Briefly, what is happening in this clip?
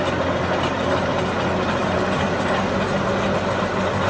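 Massey Ferguson tractor's diesel engine running steadily, driving a twin-auger post-hole digger through the PTO as the augers bore into the soil.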